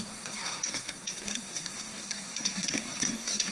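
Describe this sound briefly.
Irregular run of small metallic clicks and light taps, dozens of them, as a piston with its rings is worked by hand into the cylinder bore of a Mercury Thunderbolt 500 two-stroke outboard powerhead.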